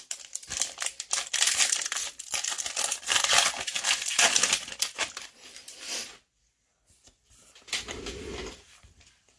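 Foil wrapper of a 2020 Bowman baseball card pack crinkling and tearing as it is opened, a dense crackle for about seven seconds. Then it goes quiet except for a brief, softer rustle of the card stack being handled near the end.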